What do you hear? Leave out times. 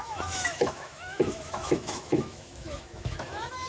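Goats bleating, with a small bell clinking over and over, among people's voices.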